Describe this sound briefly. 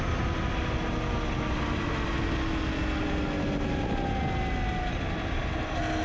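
Talaria Sting R electric dirt bike's motor and drivetrain whining steadily at riding speed, over a strong rush of wind on the helmet or bike camera.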